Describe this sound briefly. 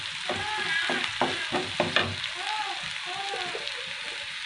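Chopped onion and whole spices sizzling in hot oil in a nonstick frying pan while a wooden spatula stirs them, scraping and knocking against the pan again and again.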